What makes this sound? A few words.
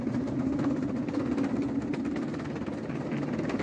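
skateboard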